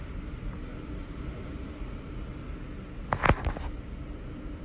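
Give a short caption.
Storm wind roaring with driving heavy rain.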